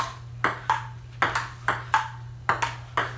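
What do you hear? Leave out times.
Table tennis rally.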